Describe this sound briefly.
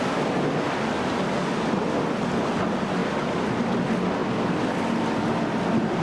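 Steady rush of surf and wind on the microphone, with the drone of outboard engines as center-console boats run past at speed through choppy water.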